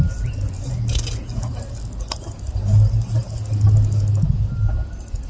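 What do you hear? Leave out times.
Cheetah feeding on a carcass, chewing and tearing at the meat with irregular crackling and crunching clicks.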